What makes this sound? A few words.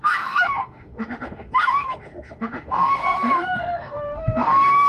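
chickens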